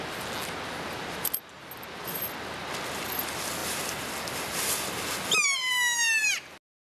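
Kea (Nestor notabilis) calling: one loud, high, drawn-out cry that falls slightly in pitch over about a second, near the end, over a steady background hiss.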